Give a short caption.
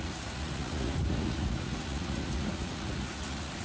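Heavy rain falling steadily on trees, with two long rolls of thunder.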